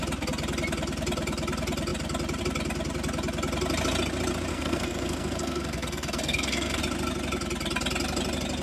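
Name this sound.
tractor engine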